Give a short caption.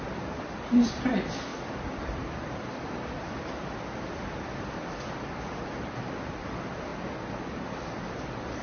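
A steady high-pitched trill or whine over a low hiss, with a few soft knocks and taps from handling the cake work.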